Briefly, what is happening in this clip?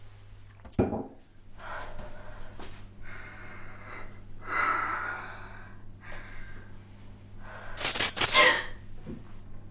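A woman's heavy, uneven breathing and sighs, a string of separate breaths, as if distressed.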